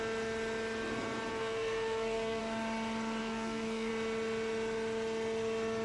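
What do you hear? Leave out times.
Hydraulic baler's power unit running: the electric motor and pump give a steady, pitched mechanical hum that holds at an even level throughout.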